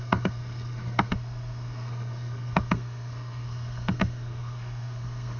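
Computer mouse button clicked four times, each click a quick double tick of press and release, a second or so apart, over a steady low hum.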